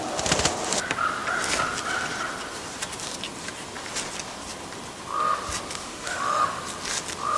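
A bird calling in short, clipped notes, a run of them about half a second in and another group near the end. Light clicks and scrapes of wire squirrel snares being handled and fixed onto a spruce pole with gloved hands come in between.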